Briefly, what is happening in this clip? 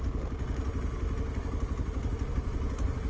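Single-cylinder motorcycle engine running steadily at low revs while the bike is ridden over a rough dirt trail.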